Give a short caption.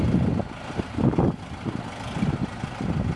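Farm tractor engine running at low revs as the tractor reverses slowly.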